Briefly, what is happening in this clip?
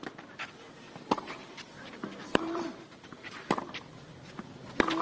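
Tennis rally on clay: a serve.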